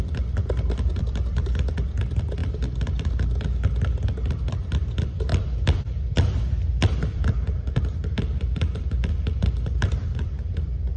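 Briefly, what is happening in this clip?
Two basketballs dribbled rapidly on a hardwood gym floor, a fast, uneven patter of bounces over a steady low hum.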